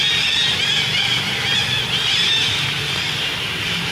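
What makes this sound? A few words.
animal calls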